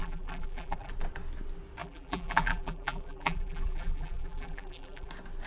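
Screwdriver working the screws of a car amplifier's power terminal block as wires are fastened: irregular small metallic clicks and taps, a few a second, over a faint steady hum.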